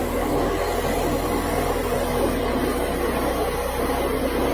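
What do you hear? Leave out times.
Airbrush spraying matte varnish: a steady airy hiss over a steady motor drone.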